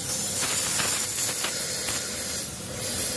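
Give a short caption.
Gas cutting torch hissing steadily as its flame cuts through the internal baffle of a Yamaha Vixion R motorcycle muffler. A few short, louder pops stand out.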